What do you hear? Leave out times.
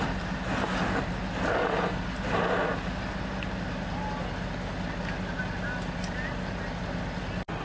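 A tow truck's engine runs steadily at idle, with people talking in the background.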